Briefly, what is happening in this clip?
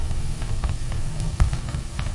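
Stylus tapping and scratching on a tablet during handwriting: a scatter of small, light clicks over a steady low background rumble.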